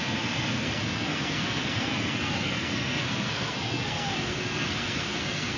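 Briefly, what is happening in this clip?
Steady rush of air streaming over a glider's canopy in the cockpit in flight.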